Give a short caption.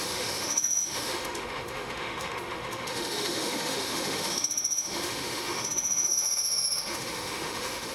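Metal lathe motor starting up and running steadily while a boring bar counterbores a hole in the spinning workpiece.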